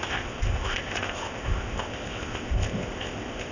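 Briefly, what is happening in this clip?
Crunchy chicharon snack being bitten and chewed close to the microphone: irregular crisp crunches and crackles.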